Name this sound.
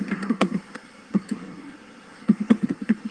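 keyboard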